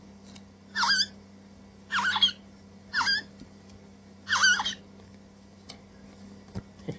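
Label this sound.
parrot chick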